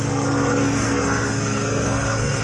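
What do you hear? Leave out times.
A kayak's trolling motor humming steadily as the kayak moves across the water.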